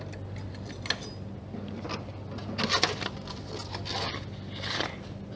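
Keys clicking and jangling in the lock of a metal post office box, then envelopes rustling as they are pulled out, with a few sharp clicks scattered through. A steady low hum runs underneath.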